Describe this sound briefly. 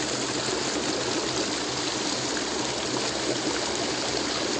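River water pouring steadily over a low concrete weir and churning in the pool below, a continuous even rush of water.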